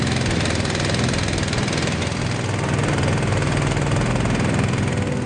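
Small engine of a skid-mounted firefighting pump unit running steadily, driving water through a hose onto a brush fire.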